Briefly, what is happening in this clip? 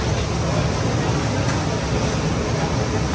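Steady low rumble of kitchen noise.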